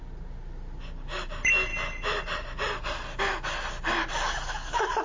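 A man gasping and breathing hard in excitement, a quick run of sharp gasps and pants starting about a second in, his reaction to pulling a rare Pokemon card.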